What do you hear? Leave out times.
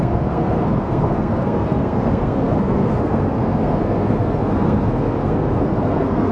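Steady cabin noise of an Airbus A350-900 airliner in flight: an even, loud low roar of airflow and engines.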